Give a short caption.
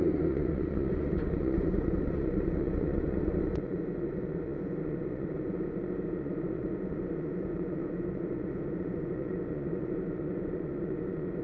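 Heavy low-loader truck's diesel engine heard inside the cab, running steadily under way.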